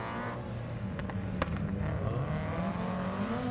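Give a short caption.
Car engines revving hard as drift cars slide around a cone course, the revs climbing and falling again and again.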